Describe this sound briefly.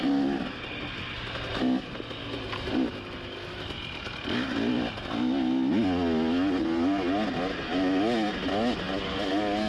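KTM TBI two-stroke dirt bike engine revving in short throttle blips.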